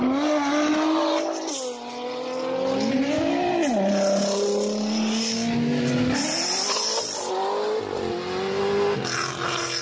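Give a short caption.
Sports cars accelerating hard away one after another, engines revving up through the gears so that the pitch climbs and drops at each shift; one of them is a Ford Mustang. After an abrupt break, another car's engine runs with a steadier, lower note.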